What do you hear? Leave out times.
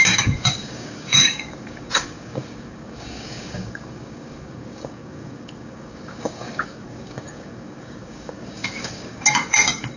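Metal spoon clinking against a bowl as soup is scooped.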